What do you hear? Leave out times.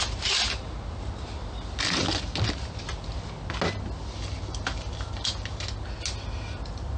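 Tools being handled on a workbench: scattered knocks, clicks and rustles.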